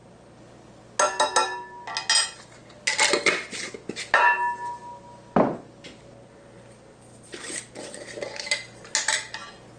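A metal measuring spoon scraping and clinking against glass jars and a mixing bowl as powder is scooped and tapped in. It makes irregular runs of light clinks and taps, some with a brief ringing. About five and a half seconds in there is one sharper knock as the spoon is set down on the stone countertop.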